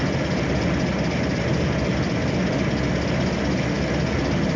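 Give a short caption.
Kitchen towel paper production line running: rewinder, log conveyor and band saw roll cutter make a steady, dense mechanical din.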